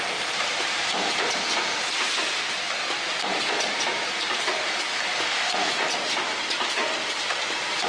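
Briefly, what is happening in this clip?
Automatic clothes-peg assembly machine running: a steady, dense clatter of small plastic parts rattling through its vibratory bowl feeders, with rapid clicking from the assembly station.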